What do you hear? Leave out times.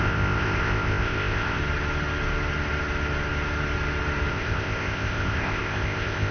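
Steady background hum and hiss carrying several constant tones, unchanging throughout.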